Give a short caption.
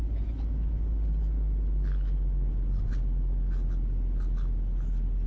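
Low, loud rumble of a car's engine and road noise, picked up inside the cabin while driving and slowing down.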